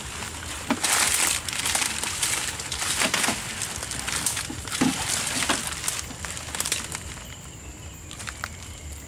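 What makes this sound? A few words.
rustling leaves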